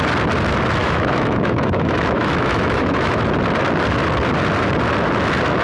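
Wind blowing hard across the microphone: a loud, steady rushing noise.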